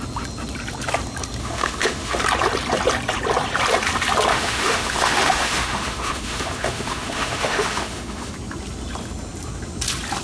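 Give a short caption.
Pool water splashing and sloshing as animals wade and leap through the shallow edge of a swimming pool, with many small splashes.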